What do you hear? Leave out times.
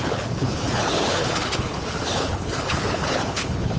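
Wind buffeting the microphone on a sailing yacht under sail, over the steady wash of waves along the hull.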